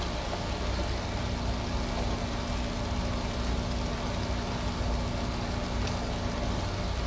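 Steady low background hum with a faint steady tone that stops near the end, and one small click about six seconds in.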